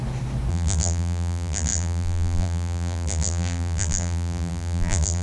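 Sharp clicks of a computer mouse and keyboard, mostly in quick pairs, about one pair a second, over a steady low hum.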